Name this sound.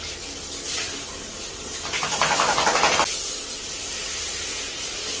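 shower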